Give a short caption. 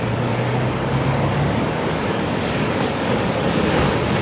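Small waves washing up on a sandy beach: a steady wash of surf with foam running up the sand.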